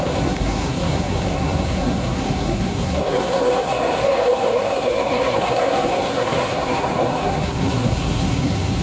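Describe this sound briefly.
Freight train on the move.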